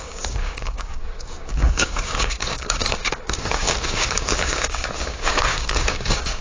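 Clear plastic cash envelopes in a budget binder crinkling and rustling with a scatter of small clicks, as a paper bill is tucked into one and the envelopes are handled.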